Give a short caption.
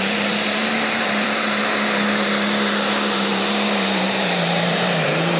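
Light Pro Stock pulling tractor's turbocharged diesel engine running hard at full throttle while dragging the weight-transfer sled. Its pitch sags slowly as the load builds.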